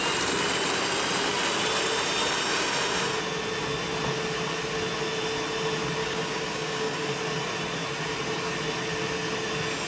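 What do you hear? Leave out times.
Electric stand mixer switched on and running, its beaters whipping eggs and sugar.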